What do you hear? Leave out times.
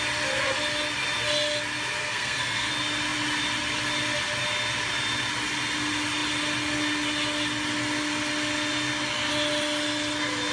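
Three-spindle CNC mortising machine running, its high-speed electric spindles whining steadily as router bits cut slot mortises into wooden strips. A low hum under the whine breaks off and returns several times.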